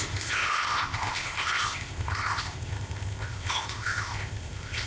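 A person biting into and chewing a crisp roasted seaweed sheet: irregular crunches, loudest in the first second, coming in clusters and thinning out after about four seconds.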